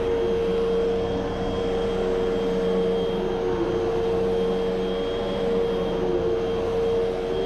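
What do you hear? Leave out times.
Hoover upright vacuum cleaner running steadily on carpet: a constant motor hum with a thin high whine over the rush of air.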